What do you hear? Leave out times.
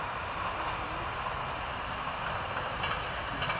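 Steady wind rumble on the microphone, with the faint sound of an electric RC hotliner flying high overhead.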